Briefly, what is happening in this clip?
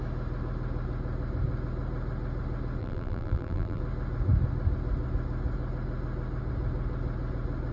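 Audi SQ5 BiTDi's twin-turbo V6 diesel idling steadily through its exhaust in economy mode, with the active exhaust sound speakers off.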